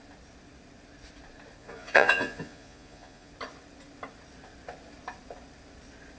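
A metal utensil clatters against a pot of frying oil about two seconds in, ringing briefly, followed by five light clicks and taps over the next two seconds.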